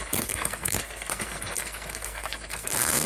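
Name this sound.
pouring water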